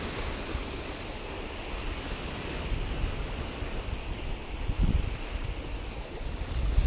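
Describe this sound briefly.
Sea waves breaking and washing over shoreline rocks, a steady surf hiss that swells and ebbs. Wind buffets the microphone.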